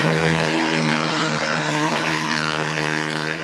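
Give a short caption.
Racing underbone motorcycle engines revving hard, their pitch rising and falling over and over as the bikes accelerate, shift and pass, with several bikes heard at once.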